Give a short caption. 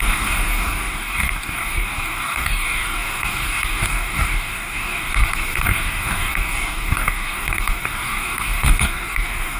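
Snowboard sliding over groomed, chopped-up snow: a steady scraping hiss, with frequent sharp clicks and knocks as the board chatters over the ridges.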